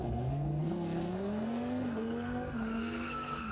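Dodge Viper SRT-10's V10 of over 8 litres launching hard from the line and accelerating away, its pitch climbing with a step at a gear change, then falling as it lifts off near the end. A high squeal rises over it about three seconds in.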